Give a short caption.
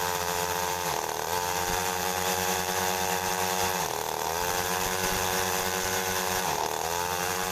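Small two-stroke mini GP (pocket bike) engine running on a test stand.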